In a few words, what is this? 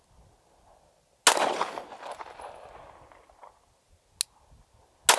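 pistol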